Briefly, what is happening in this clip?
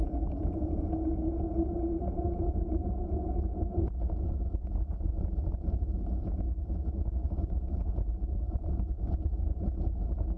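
Bicycle riding noise picked up by a bike-mounted camera: a dull, low rumble of tyres on the trail and wind on the microphone.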